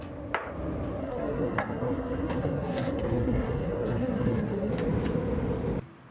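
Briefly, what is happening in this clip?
Plastic disposable razors and pill bottles clicking and knocking on a countertop as they are handled and sorted, in scattered sharp knocks.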